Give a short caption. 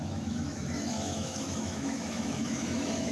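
A pack of dirt-oval racing go-karts running at speed, their small engines droning together.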